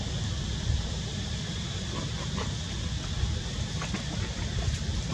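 Steady outdoor background noise: an even high hiss over a low rumble, with a few faint clicks.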